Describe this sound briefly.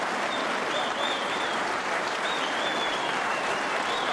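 Large crowd applauding steadily in a sustained ovation, with a few short high-pitched tones, such as whistles, rising above the clapping.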